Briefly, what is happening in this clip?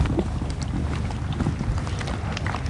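Outdoor ambience at a golf course: low wind noise on the microphone.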